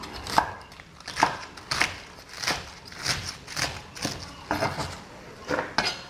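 Kitchen knife slicing leafy green stems on a wooden chopping board: about a dozen sharp knocks of the blade on the board, a little under two a second.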